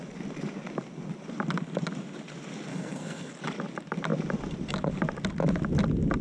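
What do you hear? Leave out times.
Skis sliding and scraping over packed, cut-up snow, with many short clicks and chatters, under wind rushing on the microphone.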